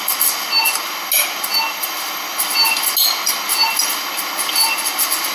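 Steel surgical instruments (needle holder, forceps, retractors) clicking and clinking against each other while a suture is placed. The sharp clicks come at irregular intervals, the loudest about a second in and again a couple of seconds later.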